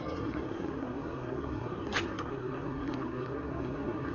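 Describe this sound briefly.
A steady, even engine-like hum holding a constant tone.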